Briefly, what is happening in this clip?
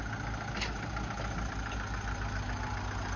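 Diesel engine of a Hoa Mai light dump truck running steadily at close range.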